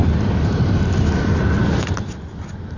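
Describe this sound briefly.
Road and engine noise of a moving car heard from inside the cabin.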